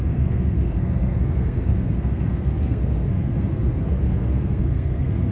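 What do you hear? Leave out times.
Steady low rumble inside a Boeing 787-8 cabin during the descent to land: jet engine and airflow noise heard at a window seat over the wing, with a faint steady high tone above it.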